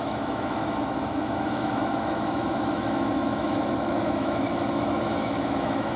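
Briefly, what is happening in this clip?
Claas Lexion combine harvester at work: a steady drone from its diesel engine and threshing machinery.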